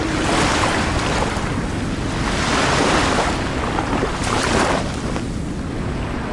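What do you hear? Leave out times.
Ocean surf.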